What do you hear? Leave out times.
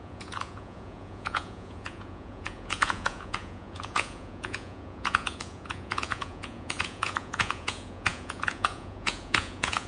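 Typing on a mechanical keyboard.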